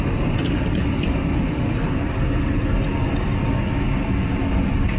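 Steady low rumble of background noise, with a few light clicks and taps as the opened drone is handled and set down on the work mat.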